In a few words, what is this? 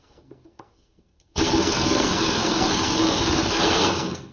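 impact wrench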